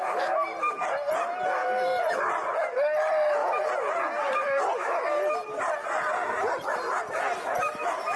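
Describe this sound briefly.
A pack of excited sled dogs barking, yipping and howling in a continuous, overlapping chorus of high calls while they are being harnessed and hooked up to run.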